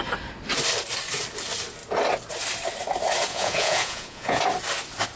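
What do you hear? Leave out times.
Clear plastic wrapping crinkling and rustling in irregular crackles as it is handled and pulled around a juicer.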